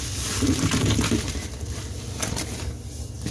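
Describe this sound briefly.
A soapy sponge being squeezed by hand, giving many small irregular wet clicks and crackles.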